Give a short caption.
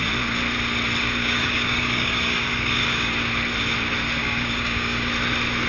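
Enduro motorcycle engine running on board, holding a fairly steady speed.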